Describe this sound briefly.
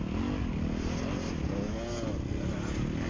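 Dirt bike engine revving up and down without pause as it climbs a rocky trail, heard from the rider's helmet, with scattered knocks.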